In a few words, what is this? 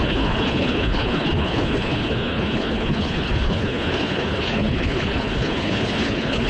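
freight train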